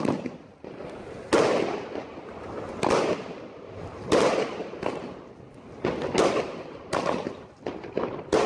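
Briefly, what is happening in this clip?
Consumer fireworks going off.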